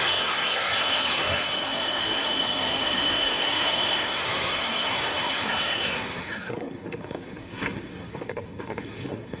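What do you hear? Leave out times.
Small electric air pump inflating an air mattress.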